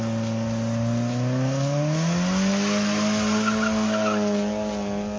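Car engine held at high revs through a burnout, its pitch climbing about one and a half seconds in and holding high, with the tyres squealing and skidding on the pavement.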